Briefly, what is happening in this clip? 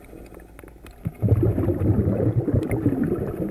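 Muffled underwater water noise, gurgling and rushing, heard through a camera underwater. It comes in two loud stretches with a quieter gap between them, and there are a few sharp clicks.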